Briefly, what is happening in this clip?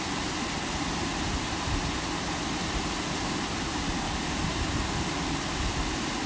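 Steady, unbroken rush of a waterfall's falling water.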